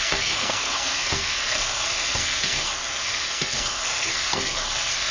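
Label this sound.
stir frying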